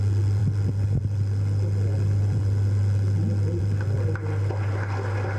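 Loud, steady low electrical hum from the hall's microphone and sound system, cutting in abruptly just after a brief dropout at the start, with faint shuffling and murmur beneath it.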